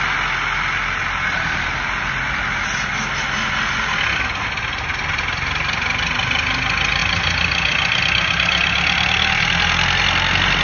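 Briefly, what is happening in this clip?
Shibaura farm tractor's diesel engine running as the tractor drives around, its level swelling and easing with the revs.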